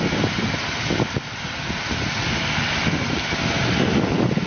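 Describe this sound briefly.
Tractor engine running steadily with a high whine over it.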